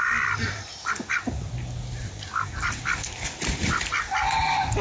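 Domestic ducks quacking: a short call right at the start and another near the end, with scattered light ticks in between.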